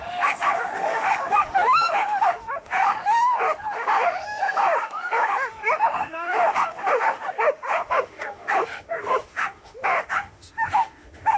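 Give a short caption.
Leashed greyhound coursing dogs yelping and whining, eager to be slipped after the hare.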